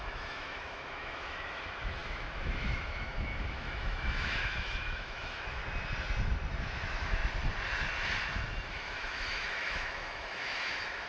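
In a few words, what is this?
jet engine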